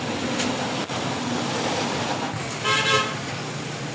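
Steady street traffic noise, with a brief vehicle horn toot about three seconds in.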